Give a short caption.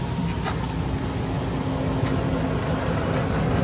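A motor vehicle's engine drawing nearer.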